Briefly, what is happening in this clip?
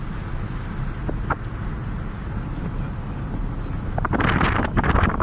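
Strong wind buffeting the microphone: a loud rumble with repeated gusts.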